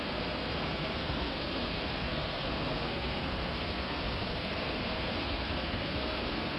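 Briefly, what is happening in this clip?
Waterfall rushing steadily, its water plunging in two white cascades over rock into a pool.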